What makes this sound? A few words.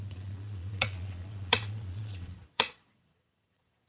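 spoon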